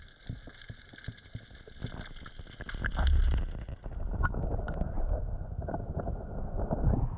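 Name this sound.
water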